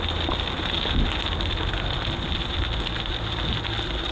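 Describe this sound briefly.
Bicycle riding noise: tyres crackling over a rough surface, with many small rattles and clicks.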